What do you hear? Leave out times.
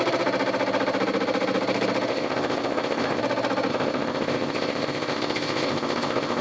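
Homemade 12-inch disc sander running steadily, its 1 hp Craftsman motor belt-driving the disc down to about 1000 rpm, with a continuous rattle that the maker puts down to the disc not being perfectly round.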